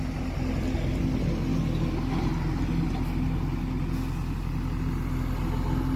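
JCB 3DX backhoe loader's diesel engine running steadily while the backhoe arm lifts and swings a bucket of soil.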